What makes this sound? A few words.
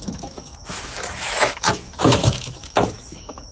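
styrofoam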